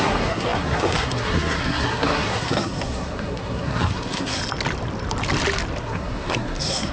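Choppy sea water splashing and sloshing against a plastic kayak hull, with wind on the microphone and scattered small clicks and knocks.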